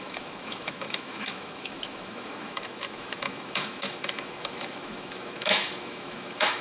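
Scattered small clicks and taps of a hand screwdriver and fingers on a laptop's plastic casing and keys while the keyboard's retaining screws are driven in, with a few sharper clicks around the middle.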